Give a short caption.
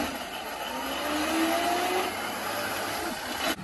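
CNG Peterbilt 520 garbage truck with a McNeilus ZR automated side-loader body, its engine running and revving up and down several times, with a few sharp clanks.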